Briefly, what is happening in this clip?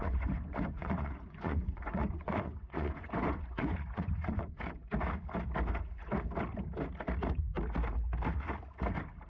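Water splashing and sloshing against a stand-up paddleboard as it is paddled across choppy river water, with a heavy low rumble over it.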